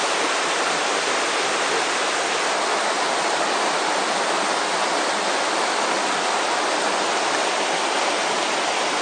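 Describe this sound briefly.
Shallow river water running over rocks, a steady even rush.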